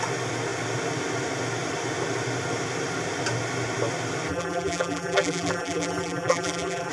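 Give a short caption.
Wooden spatula stirring and scraping vegetables in a frying pan.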